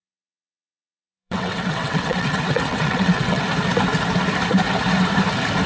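Silence for about a second and a half, then steady rushing of flowing water starts abruptly, with a few faint clicks.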